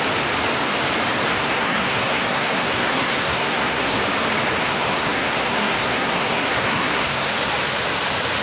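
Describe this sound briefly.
Steady rushing water.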